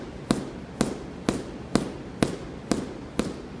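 A 20-pound medicine ball slammed repeatedly into a gym floor, a sharp smack about twice a second, eight times in a steady rhythm.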